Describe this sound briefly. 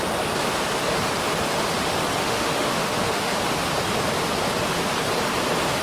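A mountain stream running over a small cascade between boulders into a pool.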